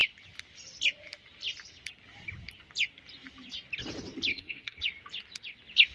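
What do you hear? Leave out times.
Birds chirping.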